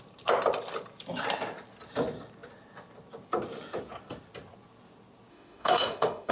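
Steel punch clanking and scraping against a rusted frame bracket as it is pried and pushed loose, in scattered sharp metal knocks. A few louder clanks come close together near the end as the bracket works free.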